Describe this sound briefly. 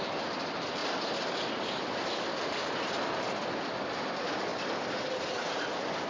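Loaded freight train's wagons, boxcars and covered grain hoppers, rolling past close by: a steady rolling rumble with the wheels clattering on the rails.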